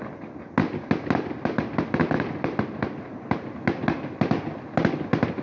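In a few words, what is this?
fireworks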